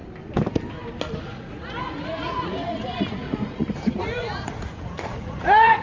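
Voices of softball players and spectators calling out across the field, with two sharp clicks about half a second and a second in, and one loud call near the end.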